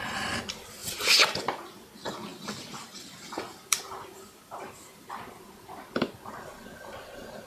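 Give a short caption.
Utility knife with a snap-off blade cutting through a paper sheet along a straightedge on a wooden table, with the paper being handled and slid about. Several sharp clicks and knocks are scattered through it.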